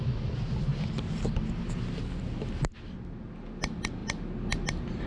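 Handling noise from a phone being held and moved: a low rumble of fingers on the body, then a sharp click just under three seconds in and a quick run of about five sharp clicks a second later.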